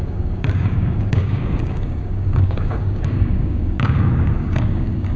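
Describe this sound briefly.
Basketball bouncing on a hardwood gym floor: about seven sharp bounces at uneven intervals, over a steady low background rumble.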